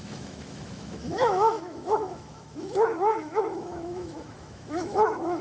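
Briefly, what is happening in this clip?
Sled dogs howling.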